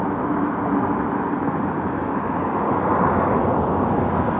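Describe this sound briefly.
Road traffic: a steady rush of passing vehicles.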